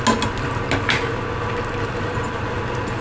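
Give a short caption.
A spoon stirring a meat-and-vegetable stew in a pot, knocking against the pot in several sharp clinks.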